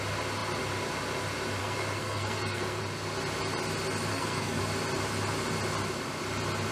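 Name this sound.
metal lathe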